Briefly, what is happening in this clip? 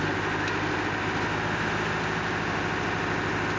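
Escorts Powertrac 4455 tractor's diesel engine running steadily at a constant speed, with no revving.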